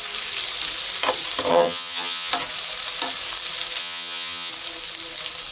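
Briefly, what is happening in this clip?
Chopped onion and garlic sizzling steadily in hot oil in a pot, with a metal slotted spatula clicking and scraping against the pan now and then as they are stirred.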